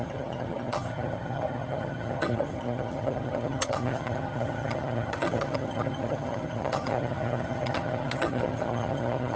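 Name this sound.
electric motor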